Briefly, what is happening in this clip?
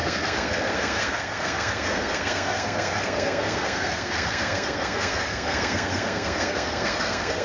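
Freight train of covered hopper wagons rolling past close by, its wheels clattering over the rail joints in a steady clickety-clack.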